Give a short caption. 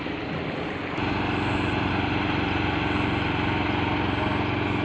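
A steady engine hum mixed with wind noise on the microphone.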